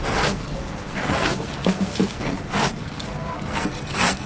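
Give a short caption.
A knife cutting down through a block of oranda, puffed grain bound with syrup.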